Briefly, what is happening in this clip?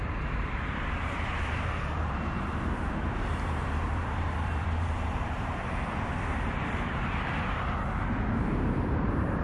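Steady outdoor background noise, mostly a low rumble.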